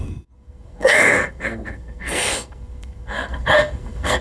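A woman crying: about six gasping, sniffling breaths starting about a second in.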